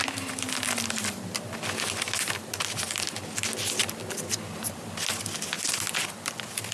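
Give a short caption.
Clear plastic photocard binder sleeve crinkling and rustling as cards are slid in and out of its pockets and the sheet is handled, with many small irregular clicks.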